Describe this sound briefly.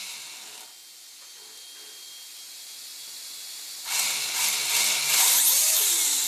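Brushless motor of a 1/10 RC drift car, driven by a Furitek SlideTech Pro ESC, revved in three bursts, its whine gliding up and down in pitch. In the quieter gaps between the revs the ESC's small cooling fan whirs.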